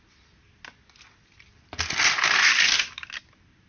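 A stamp stockbook page being turned: a few light taps, then a loud papery rustle lasting about a second, starting about two seconds in.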